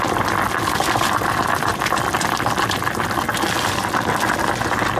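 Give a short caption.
Sinigang broth boiling in a stainless steel pot: a steady bubbling made of many small pops and crackles.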